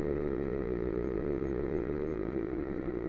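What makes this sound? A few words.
truck engine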